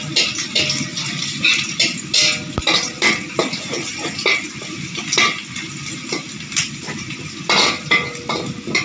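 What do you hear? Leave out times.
Metal spatula scraping and clinking against a wok while sliced shallots and garlic are stir-fried in oil until fragrant, with a steady frying sizzle underneath.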